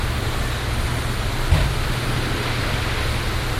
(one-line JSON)
{"title": "Wenquan St., Wulai Dist., New Taipei City - Rainy day", "date": "2016-12-05 10:10:00", "description": "In front of the convenience store, Traffic sound, Construction noise, Rainy day", "latitude": "24.86", "longitude": "121.55", "altitude": "138", "timezone": "GMT+1"}